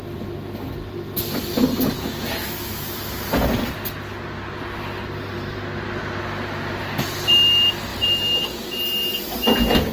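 Solaris Trollino 12M trolleybus standing at a stop, with a steady electrical hum. The pneumatic doors hiss with air and thump. Near the end, four short door-closing warning beeps sound, and the doors shut with a thump.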